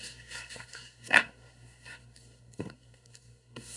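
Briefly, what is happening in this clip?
Tarot cards being handled: soft rubbing and scraping of card stock with a few sharp taps.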